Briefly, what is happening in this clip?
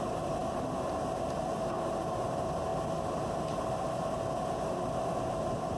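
Steady machinery hum with a constant mid-pitched tone over wind and outdoor noise, with two brief rising whines.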